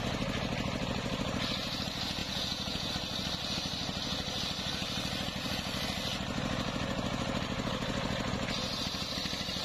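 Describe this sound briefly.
Large circular saw blade, belt-driven by a stationary engine, ripping a plank of waru (sea hibiscus) wood.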